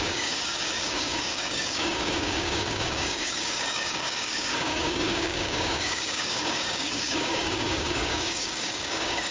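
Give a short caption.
Workshop machinery running steadily and loud.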